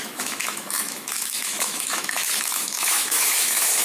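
Clear plastic packaging of a toy gun set crinkling and crackling as it is pulled and torn open by hand, loudest near the end.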